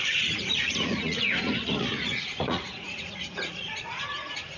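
Many small birds chirping and twittering together in a busy chorus, with one sharp knock about two and a half seconds in.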